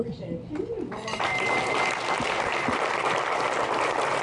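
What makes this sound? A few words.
applause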